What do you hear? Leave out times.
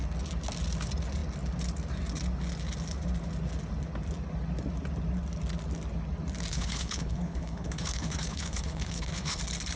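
A boat's motor running steadily while trolling, a low even drone.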